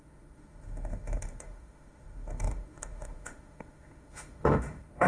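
Light clicking, tapping and rustling of hands working on a rebuildable vape tank's deck while wicking cotton into the coil. Two louder short sounds come about four and a half seconds in.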